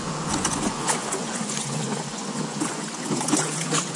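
Water lapping with a few light splashes and knocks around a small inflatable PVC boat drifting on a river.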